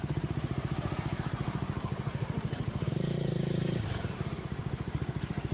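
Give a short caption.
Motorcycle running while being ridden.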